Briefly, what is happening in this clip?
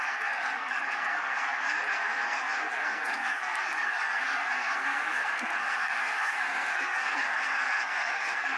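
A huge flock of snow geese calling overhead: a dense, steady din of many overlapping calls.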